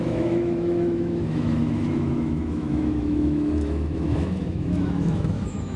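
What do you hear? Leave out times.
Off-road race vehicles' engines revving hard on a dirt course, the pitch rising and falling as they accelerate and back off.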